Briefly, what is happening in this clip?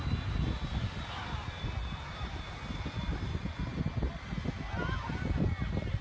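Wind rumbling on a phone microphone beside a jet airliner on fire after an emergency stop, with a thin high whine that slowly falls in pitch, from its engines.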